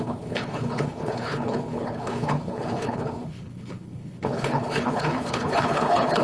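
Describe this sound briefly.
Electric domestic sewing machine running a straight stay stitch through fabric.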